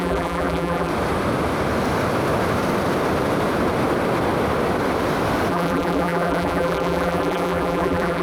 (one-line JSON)
{"title": "Qianzhouzi, Tamsui Dist., New Taipei City - Sound of the waves", "date": "2016-04-15 09:52:00", "description": "Sound of the waves\nZoom H2n MS+XY", "latitude": "25.22", "longitude": "121.44", "altitude": "13", "timezone": "Asia/Taipei"}